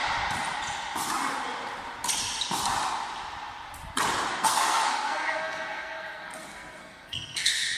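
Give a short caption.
Frontenis rally.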